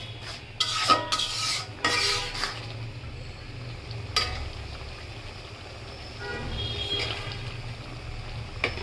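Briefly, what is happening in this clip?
Metal spatula stirring thick gravy in a wok, scraping and clinking against the pan.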